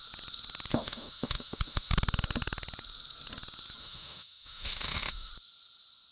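Cicada chorus: a steady high-pitched drone. Over the first five seconds or so a louder, rapidly pulsing buzz from a nearer cicada rides on top of it, then drops away.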